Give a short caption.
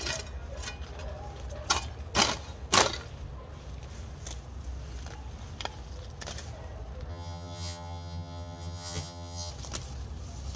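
Sharp clicks and snaps in four short clusters of several each, over a steady low rumble, as a man works by hand among young corn plants.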